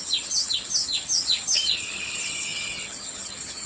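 Birds chirping: a run of quick falling chirps, about three a second, and one held whistle about a second long around two seconds in, over a steady high, fast-pulsing insect trill.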